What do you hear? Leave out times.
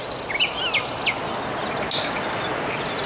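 Bonsai scissors snipping Japanese black pine needles.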